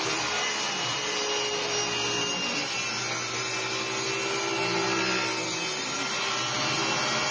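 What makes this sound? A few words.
circular saw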